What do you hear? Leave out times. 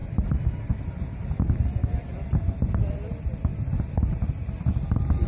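Aerial firework shells bursting in a rapid, irregular string of deep booms, with sharper cracks among them.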